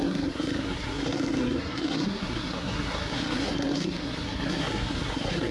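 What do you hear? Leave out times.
Dirt bike engine running on the trail, revs rising and falling with the throttle.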